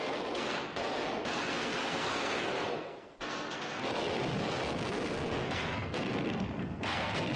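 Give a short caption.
Automatic machine-gun fire in long, sustained bursts.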